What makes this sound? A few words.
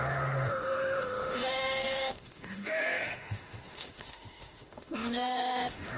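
sheep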